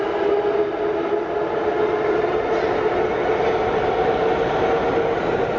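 A series 81 metro train pulling out of the station into the tunnel: a steady electric whine over a continuous low rumble.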